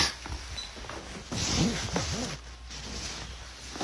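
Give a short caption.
Stainless-steel dog bowls being set down on a hard floor.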